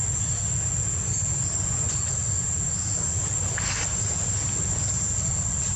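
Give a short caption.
Insects buzzing in one steady high tone, with a low rumble beneath.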